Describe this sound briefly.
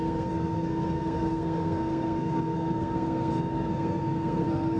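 Airbus A320-214's CFM56 jet engines running at idle thrust while taxiing, heard from inside the cabin: a steady rumble with two held tones, one low and one higher.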